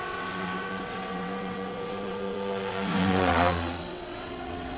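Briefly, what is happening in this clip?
Electric T-Rex 450 RC helicopter in flight, its rotor turning at about 3100 rpm, giving a steady whine of several tones.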